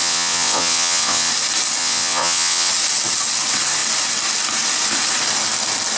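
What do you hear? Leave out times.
Onions, tomatoes and potatoes sizzling in oil in a nonstick wok as they are stirred with a spatula, with scattered clicks and scrapes of the spatula against the pan. The ginger-garlic paste just added is being fried until its raw smell goes.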